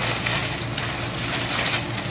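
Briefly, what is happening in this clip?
Thin plastic packaging bag crinkling and rustling as it is pulled open and a tactical vest is drawn out of it.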